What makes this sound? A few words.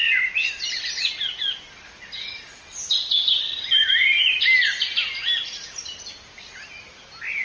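birds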